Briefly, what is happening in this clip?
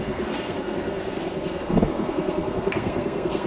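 Electric multiple-unit (EMU) local train running at a station.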